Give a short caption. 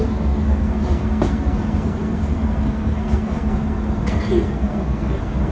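A 2019 New Flyer Xcelsior XD60 articulated diesel bus running along, heard from on board: a steady engine and road rumble.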